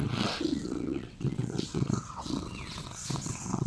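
Domestic cat purring close by in rhythmic bouts while being brushed with a wire slicker brush.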